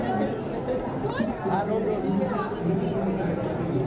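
Indistinct chatter of several voices talking at once, a crowd of people conversing.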